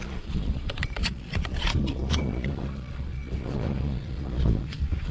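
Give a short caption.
Footsteps crunching through dry brush and leaf litter, with scattered clicks and knocks from gear and the shotgun being handled close to the microphone.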